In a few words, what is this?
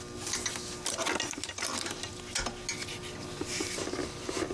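ratchet wrench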